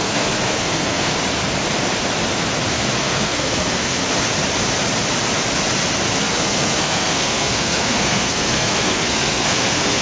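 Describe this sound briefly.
Waterfalls pouring down a rock face into a pool: a steady, unbroken rush of falling water.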